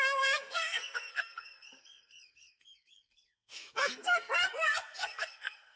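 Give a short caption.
People laughing: a fast run of ha-ha laughs.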